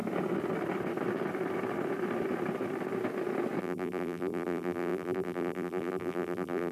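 Countertop electric blender running steadily, blending cherries and ginger into juice.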